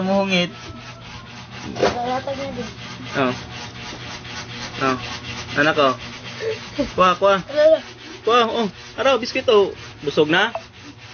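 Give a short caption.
Short wordless voice sounds, baby babbling and an adult humming, over a fast, even rubbing or scratching noise.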